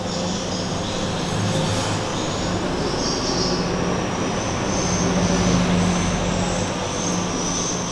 Bandar Kota Bharu, Kelantan, Malaysia - Edible Bird Nest farming in Kota Bharu, Kelantan, Malaysia
Midnight stereo recording outside a building used for Edible Bird Nest farming, continuously playing a short loop of nesting Swifts to attract birds.
28 August